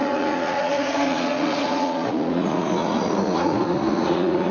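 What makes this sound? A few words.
race car engine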